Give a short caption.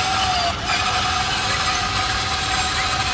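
Huina remote-control excavator's small electric motors whining and its gears buzzing as the boom, arm and bucket move. It comes first in a short burst.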